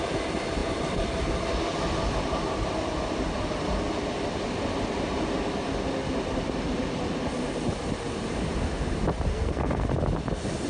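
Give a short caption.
Steady running noise of an ET2 electric multiple unit at speed, heard from inside the carriage.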